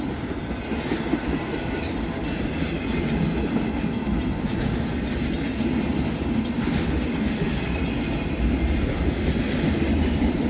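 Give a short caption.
Train cars rolling past close by: a steady rumble of wheels on rail with irregular clicks over the rail joints.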